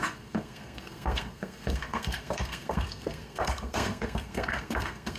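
Metal potato masher knocking and scraping against a stainless steel pot while working salt into mashed potato filling: an irregular run of short knocks, about two or three a second, with scraping between them.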